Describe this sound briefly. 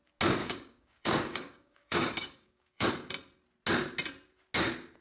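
A heavy hammer pounds a steel angle iron welded to a pipe, in a weld clip test.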